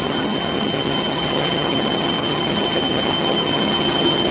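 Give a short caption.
A steady rushing noise that slowly swells louder.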